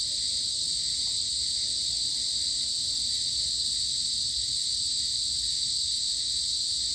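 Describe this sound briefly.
Steady, high-pitched chorus of insects: several shrill tones layered at different pitches, unbroken and even throughout.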